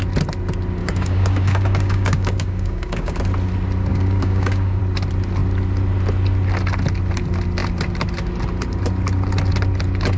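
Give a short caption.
Small fishing boat's motor running steadily at trolling speed, a low even hum, with many irregular sharp knocks and clatters over it.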